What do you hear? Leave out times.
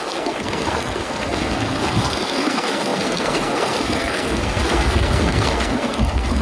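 Steady rushing of a shallow, fast mountain creek pouring over rocks in a riffle.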